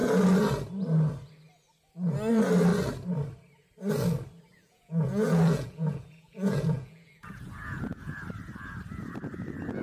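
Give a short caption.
Asiatic lion roaring: a bout of deep, loud calls, the first ones long.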